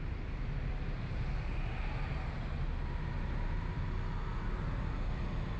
Zhongzheng Rd., Hualien City - Traffic Sound
Standing on the roadside, Traffic Sound
Binaural recordings